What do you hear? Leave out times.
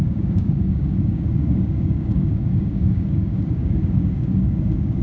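Steady low rumble of a Boeing 747-8's GEnx engines and airflow, heard inside the passenger cabin during the climb after takeoff.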